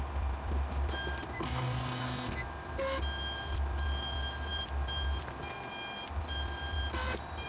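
Desktop 3D printer's stepper motors whining in short runs of steady high tones that change pitch with each move of the head and bed, over a low hum. Two brief clicks, about three seconds in and again near the end.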